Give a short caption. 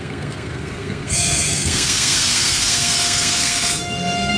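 An electric train out of view releases compressed air.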